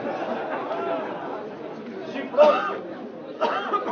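Several people's voices talking over one another at a football ground, with two louder shouted calls, one past the middle and one near the end.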